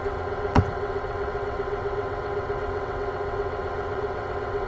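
Steady electrical hum with a fixed pitch and several overtones, from the recording setup, with one sharp click about a second in.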